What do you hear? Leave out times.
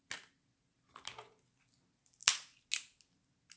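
Crab-leg shells cracked and snapped apart by hand: scattered sharp cracks and clicks.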